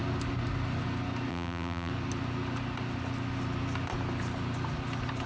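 Hand screwdriver driving a screw into the plastic housing of a Shark NV500 vacuum: faint clicks, with one sharp click about three and a half seconds in, over a steady low hum.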